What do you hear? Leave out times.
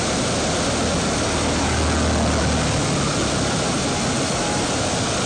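Floodwater rushing over a rock ledge and churning below: a stream in spate after heavy rain, running loud and steady with a low rumble underneath.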